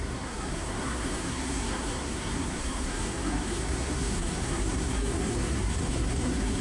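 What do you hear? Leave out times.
Jet cabin noise of a DC-9-51 on its takeoff roll, heard from the forward cabin. The rear-mounted Pratt & Whitney JT8D turbofans go up to takeoff power and the airliner accelerates down the runway.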